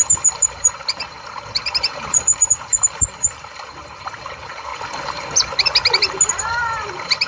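Van Hasselt's sunbird (kolibri ninja) singing: quick runs of high, thin chirps in short bursts of several notes, with pauses of a second or so between bursts and a few quick down-slurred notes mixed in.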